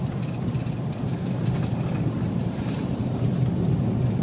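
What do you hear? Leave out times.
Car driving, heard from inside the cabin: a steady low rumble of engine and tyres on the road.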